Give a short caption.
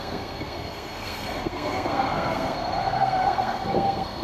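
Terex AC 1000-9 all-terrain crane driving, its diesel engine running with the rumble swelling and easing.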